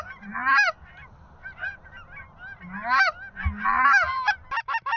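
Goose honks and clucks blown on a hunter's goose call to bring in circling flocks: loud single honks about a second apart, turning near the end into a fast run of short clucks.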